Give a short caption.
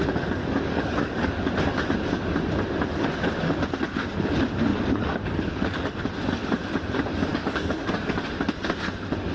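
Steel wheels of a passenger train running along the track at speed: a steady rumble with a rapid stream of clicks and clacks over the rail joints, heard from beside the moving coach.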